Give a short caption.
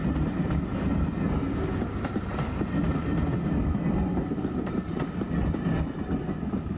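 British Rail Class 14 diesel-hydraulic locomotive, with its Paxman Ventura diesel engine running, approaches and passes hauling coaches.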